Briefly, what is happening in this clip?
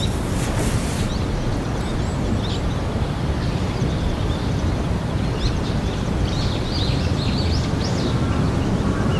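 Outdoor park ambience.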